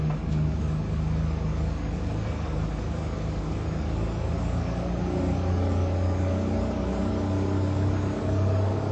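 Motorboat engine running under throttle, its drone rising slightly in pitch as the boat picks up speed leaving the marina.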